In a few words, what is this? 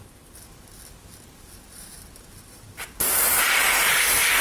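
scalpel, airbrush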